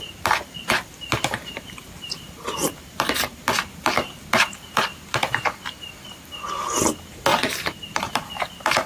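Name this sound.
spoon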